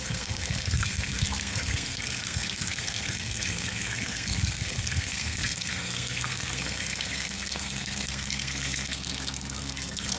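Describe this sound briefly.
Water spraying from showerheads and pattering and trickling down in a steady stream of droplets, with a faint low steady hum underneath.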